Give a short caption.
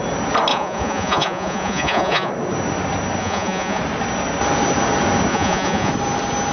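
Heavy truck running at low speed as it maneuvers a container trailer.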